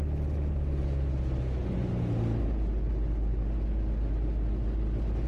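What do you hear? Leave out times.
Rotax 582 two-stroke engine of an X'Air microlight running steadily at low power.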